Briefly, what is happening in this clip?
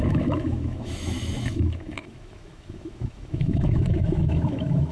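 A scuba diver breathing through an open-circuit regulator underwater.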